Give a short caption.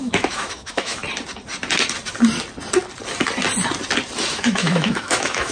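Scattered crinkling and clicking rustles of a plastic dog-treat packet being handled.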